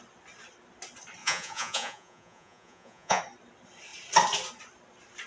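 Kitchen utensils and dishes being handled: a handful of separate clinks and knocks with quiet in between.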